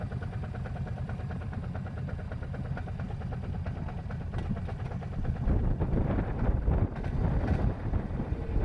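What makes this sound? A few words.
ATV engine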